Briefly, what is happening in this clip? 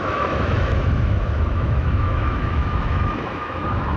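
Jet airliner engines passing close: a loud rush with a whine of steady tones that sink slightly in pitch.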